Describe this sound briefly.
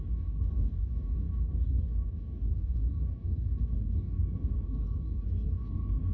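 Cabin noise of a jet airliner on its takeoff roll: a loud, steady rumble of the engines at takeoff thrust and the wheels on the runway.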